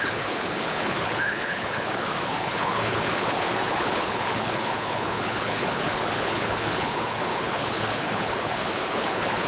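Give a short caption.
Steady rush of river water flowing over rock.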